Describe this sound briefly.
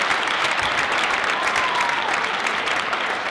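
Spectators in an arena applauding steadily, the clapping slowly dying down.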